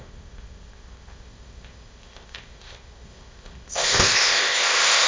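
Cordless drill/screwdriver running for about two seconds, starting about three and a half seconds in, driving a screw into the air rifle's stock. Before it, only a few faint handling clicks.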